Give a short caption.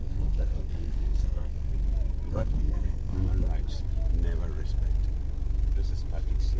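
A bus engine idling with a low, regular throb, under the murmur of other people's voices.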